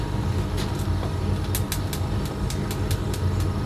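A plastic honey squeeze bottle being handled and squeezed upside down as honey pours out, giving a run of faint, sharp clicks several times a second from about two seconds in. Underneath is a steady low hum from the small kitchen room.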